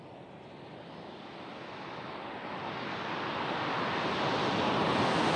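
Skoda Kodiaq Scout approaching at speed on a concrete runway: tyre and engine noise rising steadily as the car closes in, then cut off abruptly near the end.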